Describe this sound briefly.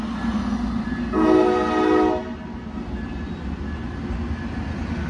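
COASTER bilevel commuter coaches rumbling past a grade crossing.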